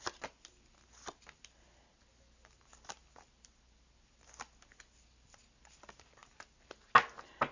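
Tarot cards being shuffled by hand, heard as faint, scattered soft clicks and rustles of the cards.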